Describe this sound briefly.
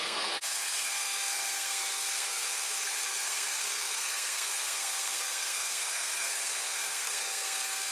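Portable jobsite table saw running steadily with a high motor whine as a wooden cabinet door frame is fed over the blade to widen its groove.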